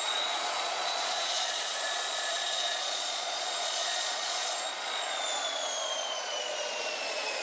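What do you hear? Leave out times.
Angle grinder running as it grinds down the brazed and welded joint around a pipe nipple on a steel propane cylinder, its whine dipping in pitch several times as the disc is pressed into the metal.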